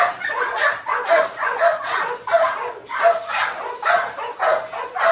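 A dog barking over and over in a steady run, about two barks a second.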